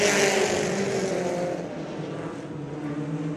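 A pack of Pro 4 stock cars racing past at full throttle on the start. Their engines are loudest at first, then the note drops a little and fades as the field pulls away, about one and a half seconds in.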